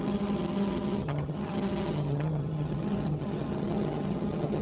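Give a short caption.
DJI Phantom quadcopter's electric motors and propellers humming steadily at close range, heard from the camera mounted on the drone, with air rushing over the microphone.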